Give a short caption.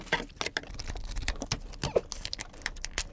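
Close-miked chewing of a mouthful of lobster tail meat.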